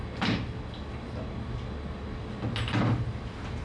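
Two sharp knocks, one about half a second in and the other near three seconds, over a steady low hum.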